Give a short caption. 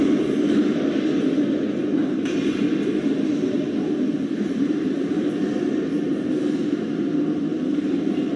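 Steady, loud droning hall noise of an indoor ice rink, with a faint hiss above it and no distinct events.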